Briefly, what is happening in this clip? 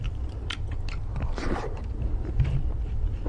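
Close-miked chewing: a man eating rice and curry chicken by hand, with scattered short mouth clicks over a steady low hum.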